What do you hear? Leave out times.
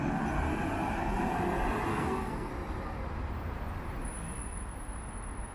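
City road traffic: cars and buses passing one after another over a steady low rumble, each pass swelling and fading.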